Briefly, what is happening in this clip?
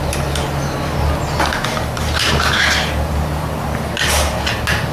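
Clicks and scrapes of a Glock 27 pistol slide being handled and pressed at its rear, where an aftermarket slide cover plate sits.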